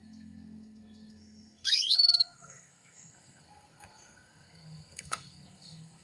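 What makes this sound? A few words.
canary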